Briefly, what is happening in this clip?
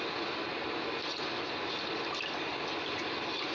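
Wire whisk stirring a thin mixture of cornstarch and water in a metal pot as it heats, liquid sloshing with scattered light clinks of the whisk against the pot, over a steady background hiss. The mixture is kept moving so the starch does not stick to the bottom while it thickens.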